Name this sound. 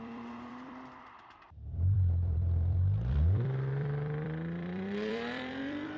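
car exhaust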